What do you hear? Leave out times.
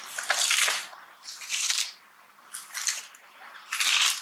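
A long-tailed macaque biting and chewing a firm fruit.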